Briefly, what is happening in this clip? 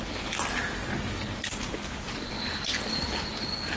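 Close-up wet chewing and mouth clicks of a man eating tandoori roti with mutton curry by hand, with irregular short crackles as the soft bread is torn with his fingers.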